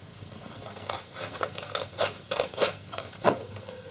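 Large metal scissors cutting through a thick paper sheet: a run of faint, irregular snips starting about a second in.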